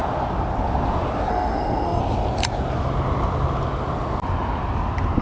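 Steady low rumble of wind buffeting the action-camera microphone, with one sharp click about two and a half seconds in.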